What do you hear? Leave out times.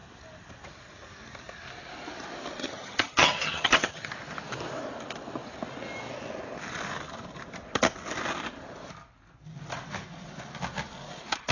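Skateboard wheels rolling on concrete with sharp clacks of the board popping and landing.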